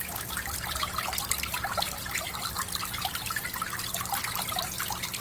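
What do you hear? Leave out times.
Water trickling and splashing steadily into a small garden pond.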